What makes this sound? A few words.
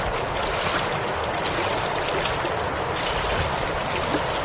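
flowing water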